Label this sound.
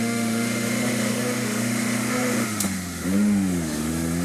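car engine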